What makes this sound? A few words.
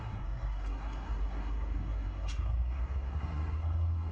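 air rifle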